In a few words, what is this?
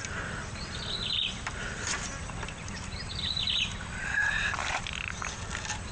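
birds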